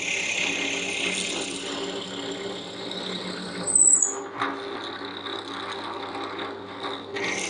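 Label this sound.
drill press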